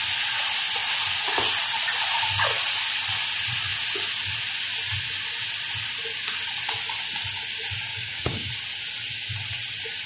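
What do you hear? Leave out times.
Cucumber, shiitake mushroom and bell pepper sizzling steadily in a stainless steel frying pan as they are stir-fried, with irregular knocks and scrapes of a wooden spatula against the pan.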